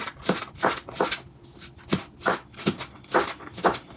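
Chef's knife dicing cucumber on a cutting board: sharp knocks of the blade hitting the board, about two to three a second, with a pause of about a second near the middle.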